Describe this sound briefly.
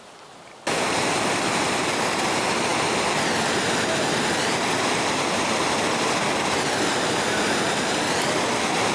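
A fast mountain stream rushing over rocks, loud and steady.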